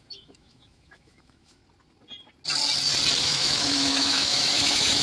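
A few faint clicks, then about two and a half seconds in a loud workshop machine starts abruptly and runs steadily with a high whine over a rushing noise.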